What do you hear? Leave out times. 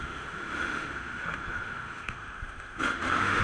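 Suzuki RMX450Z single-cylinder four-stroke dirt bike engine under hard acceleration, its pitch climbing and dropping back again and again as the rider works through the gears. Scattered clatter from the bike over rough ground.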